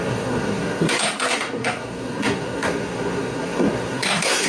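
Air hockey puck being struck by the players' mallets and rebounding off the table's rails: a run of sharp plastic clacks in two quick flurries, about half a second in and near the end, with single knocks between.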